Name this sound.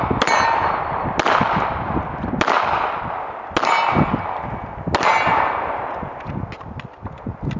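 gunshot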